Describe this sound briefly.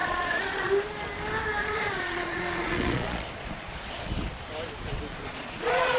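A Spin Max 2810 brushless motor turning a three-blade propeller on an RC seaplane, heard in flight with a steady whine and wind rush.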